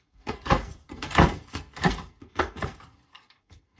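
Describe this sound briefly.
Large kitchen knife chopping white chocolate on a wooden chopping board: a run of irregular, uneven thuds as the blade strikes through the chocolate into the board.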